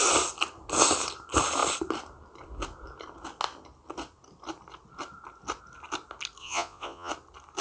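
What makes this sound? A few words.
chewing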